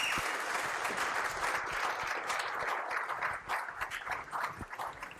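Audience applauding, dense at first and thinning to scattered claps near the end, with a brief high whistle at the start.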